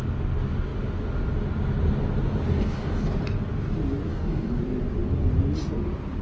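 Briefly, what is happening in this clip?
Steady low rumble of road traffic crossing a bridge overhead, with faint voices in the background.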